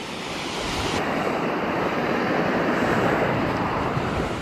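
Gulf surf washing onto a sandy beach, a steady rush that swells about halfway through and eases near the end, with wind buffeting the microphone.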